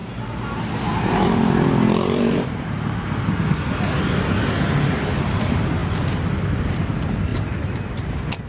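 Road traffic: a steady noise of cars passing on a busy multi-lane road. One vehicle's engine note stands out briefly about one and a half seconds in.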